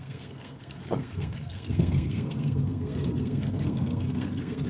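Car driving on a rain-soaked road, heard from inside the cabin: a steady rumble of engine and tyres on wet tarmac that gets louder about two seconds in.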